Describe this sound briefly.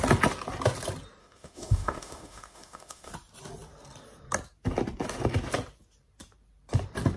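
Cardboard box and crinkle-cut paper filler handled and rustled while a parcel is unpacked by hand, in irregular crinkles, scrapes and taps.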